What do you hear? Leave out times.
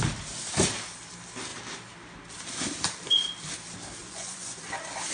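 Foam wrap and a thin plastic bag rustling and crinkling as a heavy subwoofer is handled and turned over, with a few dull thumps as it shifts on the table.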